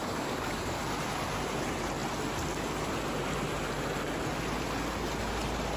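Shallow spring-fed mountain stream running over rocks, a steady rush of water.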